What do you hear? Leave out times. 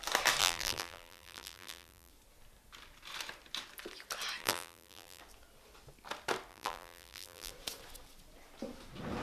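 Scattered clicks, knocks and rustling from handling cookies in an open plastic Oreo package, with low voices.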